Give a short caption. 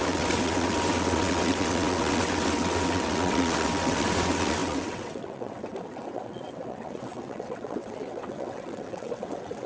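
Wind and water rushing over the microphone on a moving boat.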